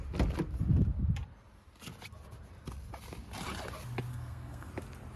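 A loud knock and a few thumps as a person climbs out of a car by its running board, then quieter scuffs, small clicks and footsteps, with a faint low hum in the second half.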